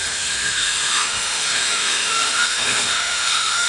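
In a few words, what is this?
power tool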